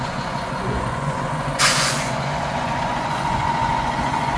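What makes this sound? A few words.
truck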